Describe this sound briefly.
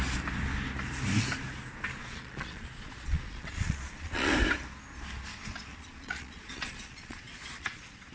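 Footsteps walking along a concrete path: a steady, irregular run of light knocks and scuffs.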